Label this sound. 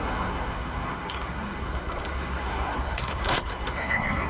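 car keys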